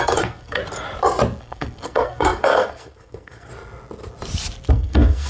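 Engineered hickory stair boards clattering and knocking as they are pushed and seated into place by hand during a dry fit. A run of short clacks and knocks, then a heavier thump about four and a half seconds in.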